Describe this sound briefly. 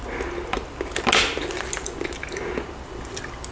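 Close-miked eating sounds: chewing and biting into McDonald's chicken nuggets.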